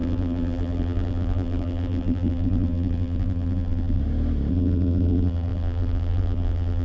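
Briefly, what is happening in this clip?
BMW R1250GS Adventure's boxer-twin engine running at low speed off-road, its pitch rising and falling as the throttle is opened and closed.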